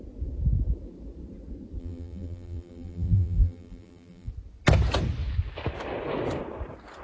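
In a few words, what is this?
rifle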